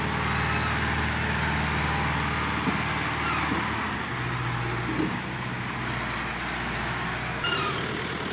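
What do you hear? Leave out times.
Diesel farm tractor engines running at a steady speed while pulling loaded trailers.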